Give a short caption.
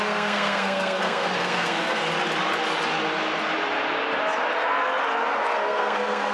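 Several endurance racing cars (Hypercar prototypes and GT cars) running at speed on the circuit, their engine notes overlapping and gliding up and down in pitch as they pass and shift.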